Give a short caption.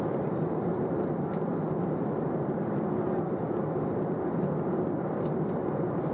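Steady cabin noise of a Boeing 737-300 in flight: the even rush of its CFM56-3 engines and the air streaming past the fuselage.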